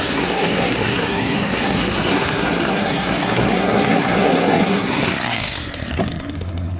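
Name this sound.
fillet knife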